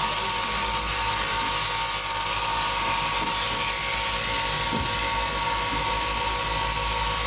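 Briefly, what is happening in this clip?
Mechanical sheep-shearing handpiece on an overhead down-tube drive, running steadily as it clips a sheep's fleece, with a constant high whine.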